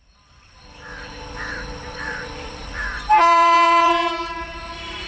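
A train horn sounds one long, steady blast about three seconds in, holding for about a second before it fades, over a low rumble. Before it, a bird calls four times.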